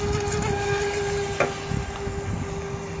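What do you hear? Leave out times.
Traxxas Vector 28 RC boat's brushless electric motor running with a steady high whine as the boat speeds across the water, over a low rumble.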